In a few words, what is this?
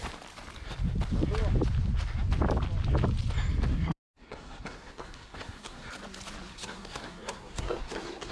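footsteps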